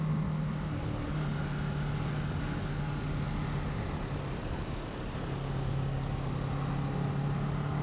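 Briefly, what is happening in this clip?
Kawasaki Z650's parallel-twin engine running under way.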